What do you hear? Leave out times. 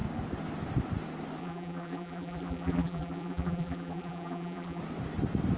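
Brown colour pencil being rubbed over drawing-book paper, heard as irregular soft rubs and bumps over a steady background hum.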